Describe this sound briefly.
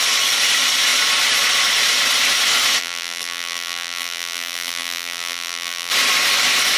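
Machine-driven band sawmill running while its blade cuts lengthwise through a large log: a steady mechanical hum with a high, even tone.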